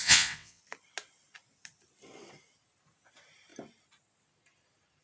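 An aluminium beer can being opened and handled. A loud sharp crack with a short hiss comes near the start, then several light clicks and soft knocks.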